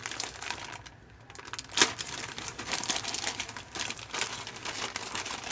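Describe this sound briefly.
Plastic courier mailer bag crinkling and rustling as hands tear it open and pull the contents out.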